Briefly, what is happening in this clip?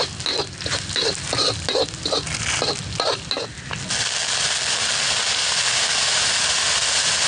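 Garlic, chili and lemongrass frying in a carbon-steel wok over a wood fire.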